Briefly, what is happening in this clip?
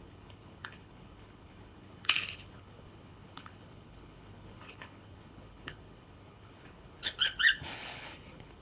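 Cockatiels calling.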